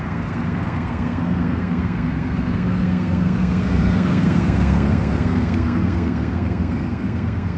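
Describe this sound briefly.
Road traffic passing: engines of cars, motorcycles and auto-rickshaws swelling and fading as vehicles go by.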